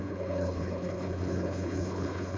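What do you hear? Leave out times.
Heavy diesel engine of a loaded Caterpillar 775 off-highway dump truck running steadily under load on a quarry haul road, with a wavering whine above the low engine drone.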